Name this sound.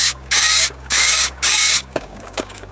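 cordless screwdriver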